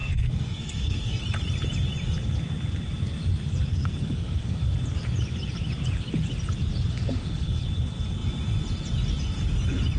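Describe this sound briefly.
Outdoor pond-side ambience: small birds chirping and calling again and again over a steady low rumble.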